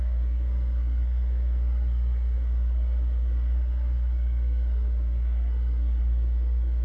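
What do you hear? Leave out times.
Honda S2000's four-cylinder engine idling steadily while warming up, the oil still cold enough for the gauge to read high pressure.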